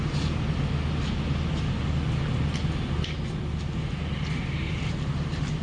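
Diesel engine of a standing passenger train idling with a steady low hum, with a few faint clicks over it.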